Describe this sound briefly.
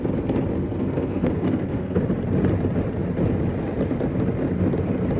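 Dense fireworks barrage: a continuous low rumble of many overlapping bangs with crackling throughout.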